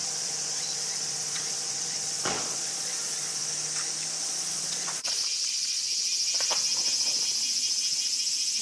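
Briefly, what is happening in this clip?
A steady, shrill chorus of cicadas buzzing.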